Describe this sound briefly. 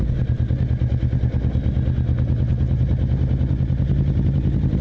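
Kawasaki Ninja sport bike's engine running at a steady, unchanging pitch, heard from the rider's seat, without revving up or down.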